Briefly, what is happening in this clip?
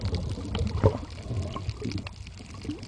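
Underwater noise picked up by a snorkeler's camera below the surface: a steady low rumble of moving water with scattered crackling clicks.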